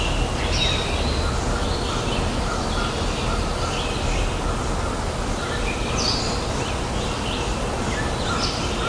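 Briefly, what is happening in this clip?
Several songbirds chirping and singing almost without pause, over a low steady rumble and a faint steady hum.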